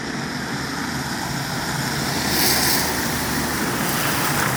Soundscapes > Urban
voice 16 14-11-2025 car
Car, CarInTampere, vehicle